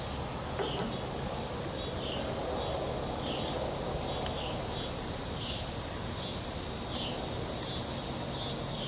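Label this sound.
insects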